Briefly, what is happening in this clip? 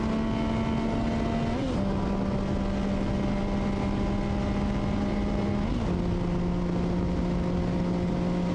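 Yamaha FZ-09 inline-three engine under hard acceleration, its revs climbing steeply.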